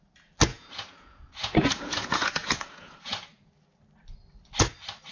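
Sharp cracks and clicks from a Laylax-upgraded VSR-10 spring-powered bolt-action airsoft sniper rifle being worked and fired: single cracks a little under half a second in and about four and a half seconds in, the sharpest just before the end. A denser patch of clicks and rustle comes about one and a half to two and a half seconds in.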